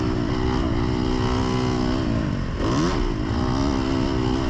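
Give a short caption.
Dirt bike engine heard onboard while riding a motocross track, revving up and easing off over and over.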